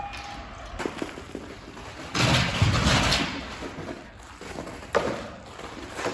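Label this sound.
thumps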